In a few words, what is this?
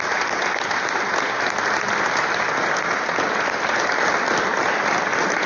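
applause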